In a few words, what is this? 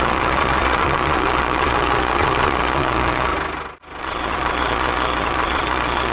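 tractor engine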